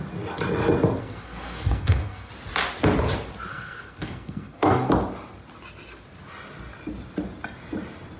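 Irregular knocks and clunks of bed-frame bars being handled and fitted together on a wooden floor, with rubbing and scraping between them. The loudest knock comes about halfway through, and the handling is quieter after that.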